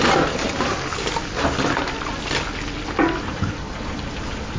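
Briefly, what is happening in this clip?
Food frying in hot oil.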